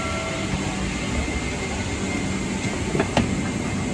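Steady hum and hiss of a parked airliner cabin with its ventilation running, and a single sharp click about three seconds in.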